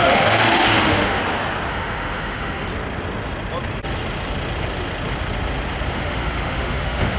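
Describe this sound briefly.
Road traffic noise, with a vehicle passing close by.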